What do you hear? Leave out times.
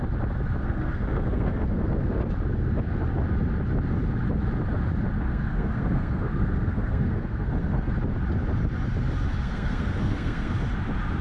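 Steady wind rush buffeting the microphone of a camera on a road bicycle moving at racing speed, deep and unbroken.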